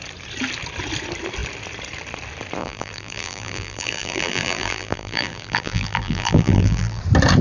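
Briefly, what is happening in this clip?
Water poured from a plastic bucket into the pipe of a small diesel water pump, trickling and splashing in, priming the pump before it is started.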